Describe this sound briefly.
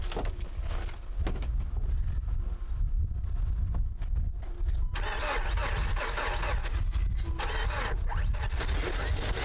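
Jeep Wrangler TJ engine being cold-started in about five degrees Fahrenheit.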